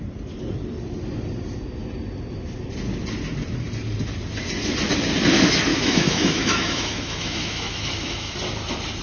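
Steady mechanical rumble and rattle of heavy port machinery, swelling to a louder clattering peak around the middle and then easing off.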